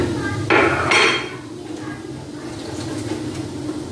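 Two sharp clinks of metal kitchenware, under half a second apart, the second ringing on briefly, over a steady low hum.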